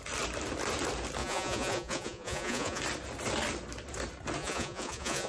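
Takeout food bag crinkling and rustling as it is opened and rummaged through, with irregular sharp crackles, the loudest about a second in.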